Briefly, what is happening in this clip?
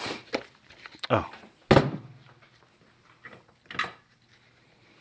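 Hand tools being put down and picked up on a workbench: a few separate knocks and clicks.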